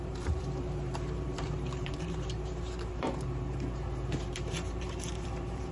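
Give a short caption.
Steady low room hum with a few short, sharp clicks and taps from supplies being handled on a steel exam table.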